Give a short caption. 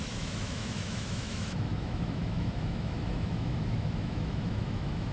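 Steady rushing outdoor noise with no distinct events.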